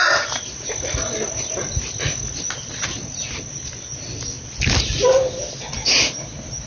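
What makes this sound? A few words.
rooster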